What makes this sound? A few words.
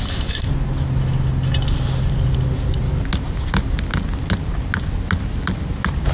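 camping gear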